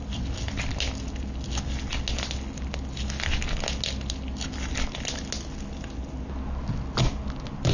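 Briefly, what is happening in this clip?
Glitter slime being handled: scraped out of a plastic container, stretched and squeezed by hand, giving irregular sticky clicks and crackles.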